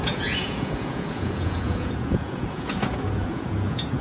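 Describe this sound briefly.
Power drill driving a screw into a tablet press's metal frame.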